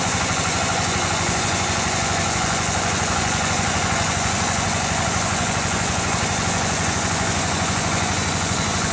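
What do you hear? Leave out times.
Large log bandsaw running and cutting a slab from a teak log: a steady, unbroken machine drone with the constant hiss of the blade in the wood.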